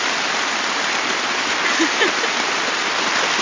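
Heavy rain falling steadily on a nylon tarp overhead, an even wash of downpour noise.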